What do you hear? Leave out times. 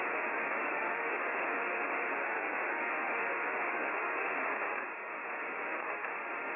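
Shortwave receiver static from an online WebSDR: a steady, band-limited hiss with no buzzer tones in it, the sign that UVB-76 (the Buzzer) is off the air.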